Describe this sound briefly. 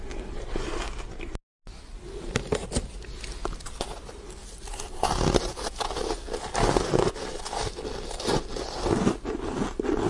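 Close-miked biting and crunching of powder-coated ice cubes.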